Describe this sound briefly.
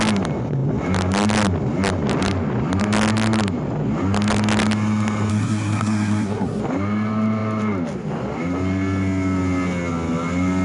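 Jet-ski engine driving the jet drive of a small homemade boat at speed, its pitch dipping and climbing back again and again as the throttle is eased and reopened, over the rush of water from the jet.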